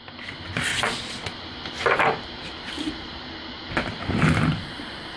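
A few scattered light knocks and rustles of objects being handled, about four over several seconds.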